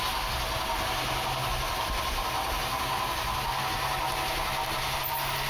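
Märklin model trains running on the layout: a steady electric-motor whir with the hum and rumble of wheels on the track. The low hum drops out briefly near the end.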